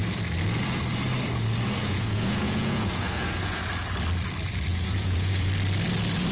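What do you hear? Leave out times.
Demolition derby cars' engines running and revving hard as the cars push and ram one another, with a few sharp impacts along the way, very loud. Voices are heard under the engines.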